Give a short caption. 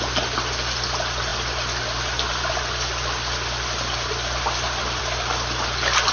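Water trickling and running steadily into a koi pond, with a low steady hum underneath. A few brief sharp sounds at the surface stand out.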